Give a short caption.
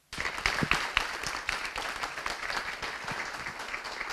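Audience applauding: dense clapping starts right away, dies down gradually, and ends in a few scattered single claps.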